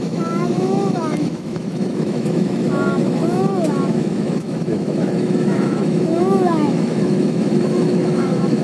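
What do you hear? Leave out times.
Jet airliner's engines heard from inside the passenger cabin during taxi.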